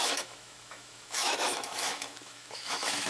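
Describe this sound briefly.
Four bursts of close rustling and scratching.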